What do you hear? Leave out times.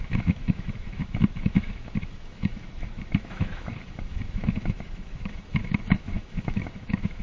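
Mountain bike rolling fast over a rough gravel road: a steady rumble with constant irregular bumps and rattling clicks from the bike.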